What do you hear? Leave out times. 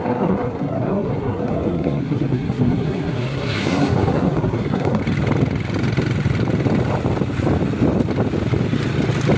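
Motorcycle engine running steadily under way, with an even rushing noise over it.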